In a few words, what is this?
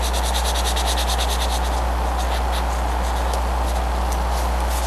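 colored pencil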